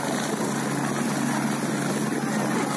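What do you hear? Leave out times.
Helicopter landing: its rotor and engines running steadily as it settles onto the ground, with faint crowd voices underneath.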